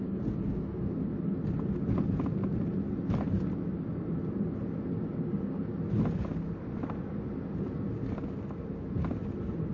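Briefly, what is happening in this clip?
Car driving along a city street: a steady low rumble of road and engine noise.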